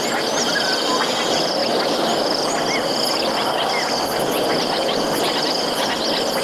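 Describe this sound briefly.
Insects shrilling steadily in a high, evenly pulsing trill, with scattered short bird chirps and calls over a rural waterhole ambience.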